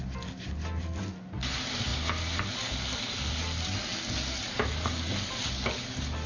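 A knife cuts raw chicken breast on a cutting board with a few sharp clicks for the first second and a half. Then chicken pieces sizzle steadily in a hot frying pan, with now and then a scrape or tap as a spatula stirs them.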